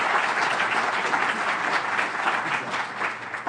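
Audience applauding, a dense patter of many hands clapping that thins out and fades away in the last second.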